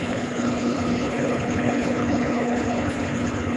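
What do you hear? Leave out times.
Steady background hum and hiss with a faint steady tone, like a fan or other appliance running; nothing is handled.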